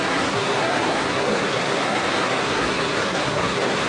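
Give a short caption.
Waterfall: a steady, even rush of falling water that does not let up.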